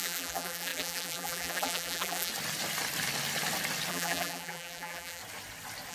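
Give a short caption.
Hot oil sizzling and crackling as flour-coated chicken pieces deep-fry in a pan.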